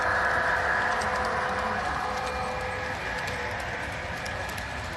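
Model freight train running on a layout: a steady whir of the locomotive motors and wheels on the track, with faint light clicking. It grows fainter after about two seconds.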